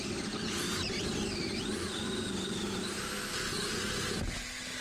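Cordless drill running a hole saw through diamond-plate sheet metal: a steady motor hum under a high, wavering whine from the saw teeth on the metal. About four seconds in there is a click and the sound eases off as the saw breaks through.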